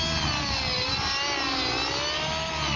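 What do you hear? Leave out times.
Radio-controlled model helicopter's small combustion engine and rotor blades buzzing through aerobatic flight, the pitch rising and falling again and again as the engine and rotor speed change with each manoeuvre.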